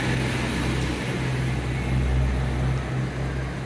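Diesel train engine running steadily at a station platform, a constant low drone with a wash of broad mechanical noise.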